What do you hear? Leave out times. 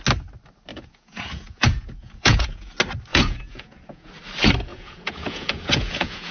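Irregular clicks, knocks and rattles of hard plastic car-interior trim being handled and worked loose around the centre console.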